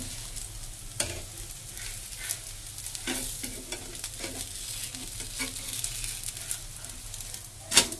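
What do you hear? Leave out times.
Bottle gourd and vegetable pancake sizzling in oil in a nonstick frying pan, with a metal spatula scraping and tapping against the pan.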